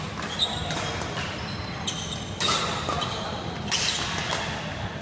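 Badminton rally: rackets strike the shuttlecock four times, one to two seconds apart, each a sharp crack. Short high squeaks of court shoes on the floor come between the hits.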